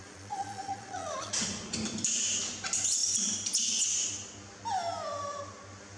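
A baby macaque crying, a few short high whimpering calls that slide down in pitch, with a louder, noisier stretch in the middle.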